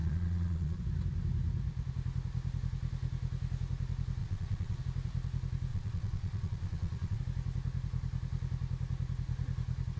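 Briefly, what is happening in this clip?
Kawasaki KRX side-by-side's parallel-twin engine running at low crawling speed.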